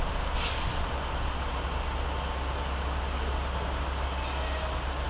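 Pair of diesel locomotives, a Class 73 coupled to a Class 66, running slowly with a steady low rumble. A short burst of air hiss comes about half a second in, and faint high thin squeals come later on.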